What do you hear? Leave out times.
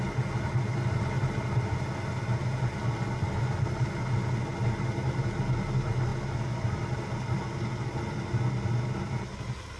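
Proxxon mini lathe running with a parting tool cutting into a spinning 304 stainless steel bar.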